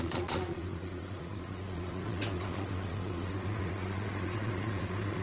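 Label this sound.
wok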